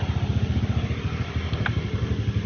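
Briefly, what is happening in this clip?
An engine running close by.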